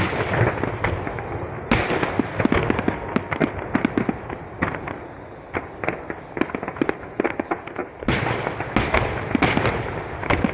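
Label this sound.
fireworks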